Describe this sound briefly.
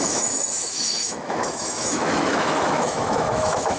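Train rolling past close by, its wheels clacking over rail joints and squealing high on the rails. The noise eases off as it moves away.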